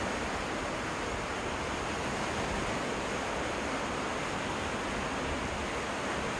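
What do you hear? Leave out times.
Waves washing steadily onto a freshwater lake beach, with wind rumbling on the microphone.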